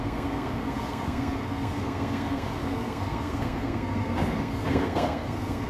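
Commercial kitchen exhaust hood fan running with a steady rumble and a low hum. A couple of light knocks about four and a half seconds in as the plate is lifted.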